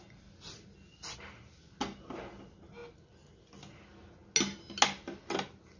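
Scattered short metallic clinks and knocks of steel kitchenware on a steel pot, with three louder ones in quick succession near the end.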